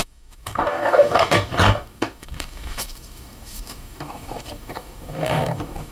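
Handling noise on a plastic toy fire engine: two sharp clicks, then a burst of rubbing and knocking, and a softer spell of rubbing near the end.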